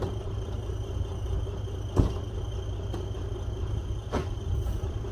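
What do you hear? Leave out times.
Hook-lift lorry's engine idling, with a few sharp metallic clicks.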